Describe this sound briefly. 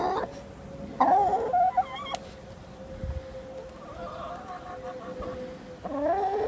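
Barred Rock hen calling loudly and insistently: a few rising squawks.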